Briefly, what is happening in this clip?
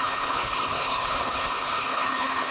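Handheld hair dryer running steadily and blowing hot air, with a steady motor hum under the constant rush of air.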